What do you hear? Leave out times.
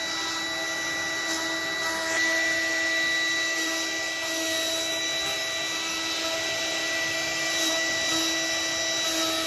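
CNC wood router running, its spindle giving a steady high whine over the noise of the bit cutting a fretwork pattern into a wooden panel.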